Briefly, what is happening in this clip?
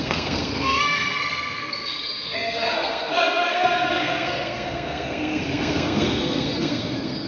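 A basketball bouncing repeatedly on an indoor gym floor during play, with voices calling out and echoing around the large hall.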